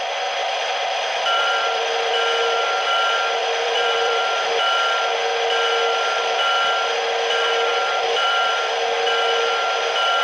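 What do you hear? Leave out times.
O-gauge model trains running on three-rail track: a steady mechanical hum of motors and wheels, with a repeating ringing tone at a few fixed pitches, like a locomotive sound system's bell.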